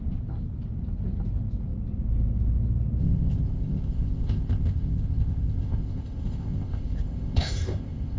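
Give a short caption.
Hyundai New Super Aerocity city bus heard from inside the cabin: its C6AF CNG engine and road noise make a steady low rumble that swells and eases as the bus moves through traffic, with cabin rattles.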